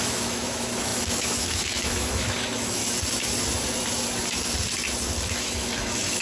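Stick vacuum running with a steady motor hum as its brush head sucks up dry grains from carpet, the grains rattling and ticking up the wand, with scattered clicks as pennies are knocked by the head.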